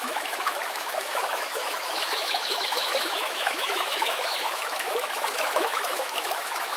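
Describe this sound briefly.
Steady bubbling and trickling of aquarium water from an air stone's bubble column and the submersible pumps, a dense even fizz of small bursting bubbles.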